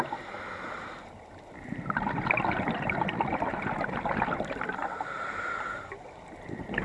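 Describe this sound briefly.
Scuba regulator breathing.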